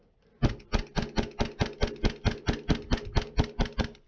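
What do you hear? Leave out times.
Airsoft rifle firing full-auto bursts.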